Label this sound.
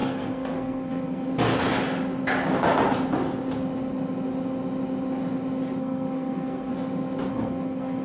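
hammer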